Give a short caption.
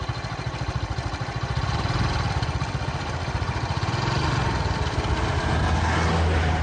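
Vehicle engine running faintly and steadily at low revs.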